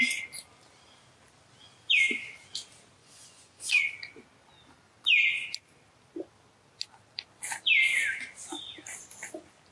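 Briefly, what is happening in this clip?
Baby macaque crying.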